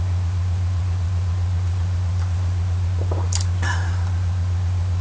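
A steady low hum, with two short mouth sounds about three and a half seconds in as a man swallows a mouthful of beer and breathes out.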